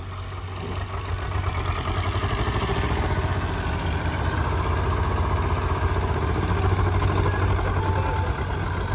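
Swaraj tractor's diesel engine revving hard, rising about a second in and then held at high revs, as the tractor strains against a loaded trolley stuck in loose sand and makes no headway.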